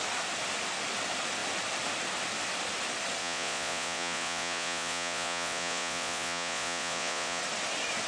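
Steady rush of water from a tiered waterfall pouring over rock ledges.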